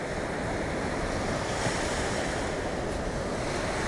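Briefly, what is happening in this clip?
Steady wash of ocean surf breaking on the beach, with wind on the microphone.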